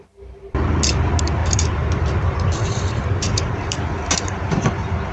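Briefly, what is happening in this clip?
Steel ruler being slid and repositioned over a paper sheet.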